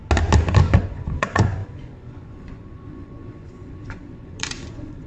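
Plastic clicks and knocks, a quick run in the first two seconds, as a clear plastic cup of popping boba and a round white plastic disc are handled and set down on a kitchen scale; one more click comes a little past four and a half seconds.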